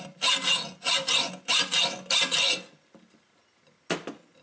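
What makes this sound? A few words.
hacksaw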